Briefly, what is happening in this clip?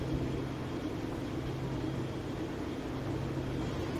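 A steady machine hum with an even hiss under it, with no clear sound of the spoon in the chili flakes.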